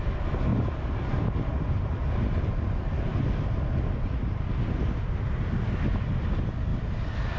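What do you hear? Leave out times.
Steady wind rumble on the microphone of a moving rider, with road-traffic noise underneath.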